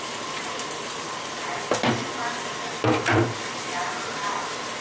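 Onion sizzling in hot olive oil in a skillet, a steady hiss, with a knock about two seconds in and two more close together about a second later.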